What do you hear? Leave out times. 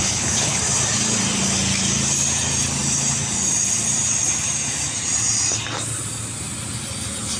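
Gas welding torch flame burning with a steady hiss as a patch is welded onto a steel diesel tank, over a low steady hum.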